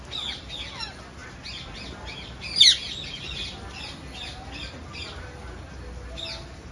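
Indian ringneck parakeets calling: a run of short, high-pitched squawks, with one much louder screech about two and a half seconds in.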